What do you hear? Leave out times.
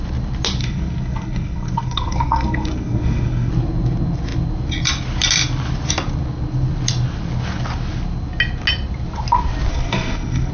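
Watercolor brushwork: a paintbrush dipped and tapped in water and on the palette, giving scattered light clicks, taps and small drips over a steady low hum.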